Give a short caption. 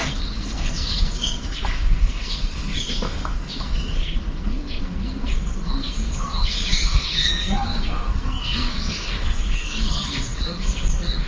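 Many small birds chirping and twittering, faint, over a low steady rumble.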